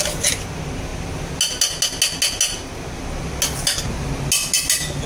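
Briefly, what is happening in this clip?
Steel spoon clinking against a stainless-steel mixer-grinder jar and bowl as ground cashew powder is scraped out: a series of sharp metallic clinks.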